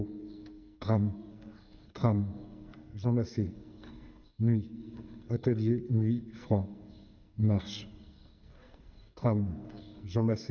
La Friche - Forge - Echo - Parcours
De Marine Mane, dit par BMZGD
Rheims, France, 27 May 2012